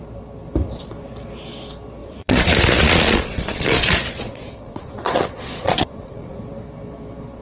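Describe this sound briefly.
Rustling and crinkling of packaging being handled on a table.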